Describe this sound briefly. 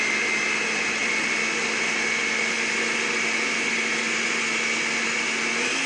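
Countertop blender motor running steadily at high speed, blending diced cucumber, ginger, lemon and basil with no added water.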